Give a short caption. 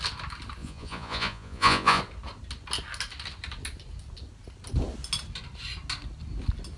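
Scattered clicks, taps and light knocks from makeup items being handled close to the microphone.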